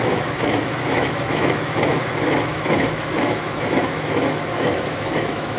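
Rear axle of a Mercury Grand Marquis turning under power, a rhythmic rumbling from the rear wheel bearing pulsing about twice a second over a steady drivetrain hum. It is the sign of a bad rear wheel bearing.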